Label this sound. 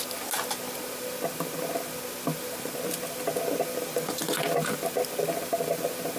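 soldering work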